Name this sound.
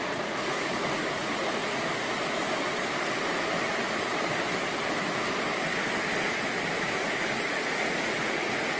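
stream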